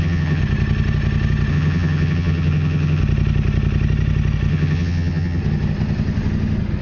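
Yamaha Ténéré 700's parallel-twin engine idling steadily, then switched off near the end, its running cutting out.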